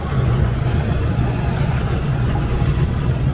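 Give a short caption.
Engine of a ketinting longtail motorboat running steadily under way, a loud, continuous low drone.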